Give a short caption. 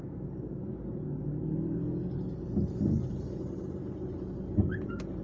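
Car engine idling, heard from inside the car.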